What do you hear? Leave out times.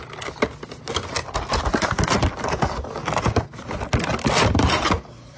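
A cardboard Funko Pop box and its clear plastic insert being handled and opened: irregular scraping and rustling with small knocks and clicks as the vinyl figure is worked out of the packaging.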